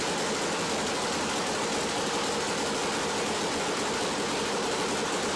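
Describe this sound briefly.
Nitro-fuel Harley V-twin engine of a Top Fuel drag bike running steadily, a loud, rapid machine-gun-like string of exhaust bangs.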